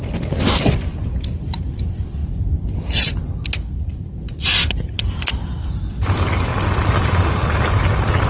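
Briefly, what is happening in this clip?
Camp cooking handling: a few short scrapes and knocks of cookware and food being put into a pot.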